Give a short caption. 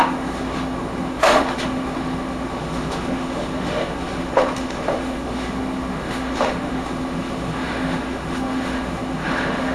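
Wooden spatula stirring diced peppers and onions into beans and tomatoes in a cast iron Dutch oven: quiet wet squishing, with a few sharp taps of the spatula against the pot.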